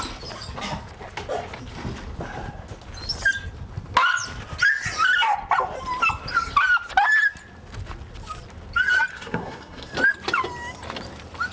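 A dog held on an animal-control catch pole yelping and whining, a rapid string of short high cries starting about four and a half seconds in. Before that, a few faint knocks.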